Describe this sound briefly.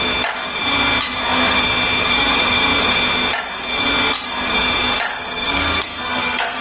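Power Team hydraulic pump running steadily as it drives a ProTorc low-clearance hydraulic torque wrench.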